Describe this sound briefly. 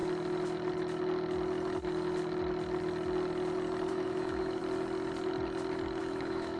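TVS Jupiter scooter's single-cylinder four-stroke engine running through a custom-made exhaust at a steady speed while riding, its note holding one even pitch.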